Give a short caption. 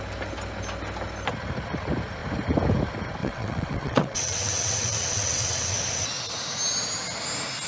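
Sukhoi Su-25 attack jet's twin turbojet engines running on the ground, a steady rumble under a high turbine whine.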